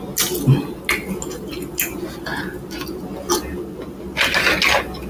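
Close-miked eating sounds of a person chewing seafood: scattered sharp, wet mouth clicks and smacks, a few single ones and then a quick cluster near the end.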